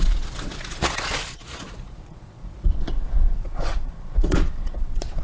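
Gloved hands handling and opening a cardboard 2021 Panini Mosaic baseball hobby box: rustling and scraping of card stock, with a few sharp taps and, from about two and a half seconds in, low bumps as the box is moved about.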